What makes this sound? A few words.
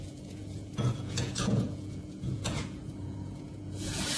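sizzling oil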